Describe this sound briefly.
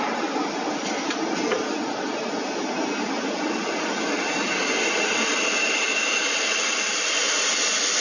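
A CNC router spindle routing a groove in MDF board: a steady high whine over a dense cutting noise.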